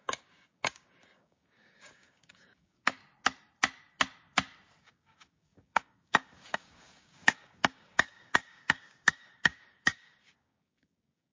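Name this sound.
saw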